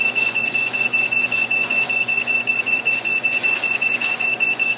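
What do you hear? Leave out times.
LiftMaster MyQ garage door system sounding its rapid, high-pitched warning beeps for a remote (unattended) close.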